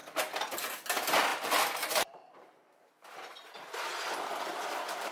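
Ice cubes rattling and clinking in a refrigerator's freezer ice bin as it is pulled out and handled, a run of clattering for about two and a half seconds; after a short pause a steadier rushing sound follows.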